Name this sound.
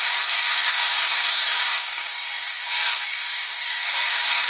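belt sander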